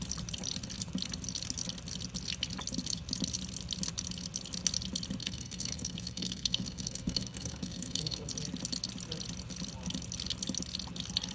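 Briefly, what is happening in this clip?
A thin stream of water running from a kitchen faucet's pull-down spray head, spattering and dripping steadily as a cat laps at it with its tongue.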